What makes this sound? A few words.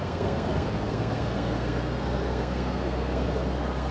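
cow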